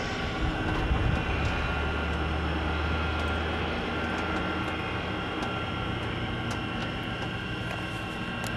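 North American P-51D Mustang's Packard Merlin V-12 engine running steadily: a low drone with several steady whining tones above it.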